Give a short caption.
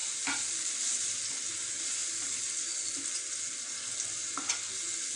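Sliced onions and tomatoes with freshly added spice powders sizzling in hot oil in a frying pan.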